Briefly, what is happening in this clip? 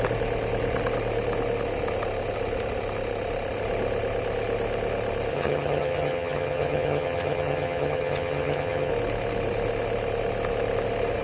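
A vehicle's engine running steadily at low revs while the vehicle moves slowly along a sandy track, its low hum shifting a little a few times.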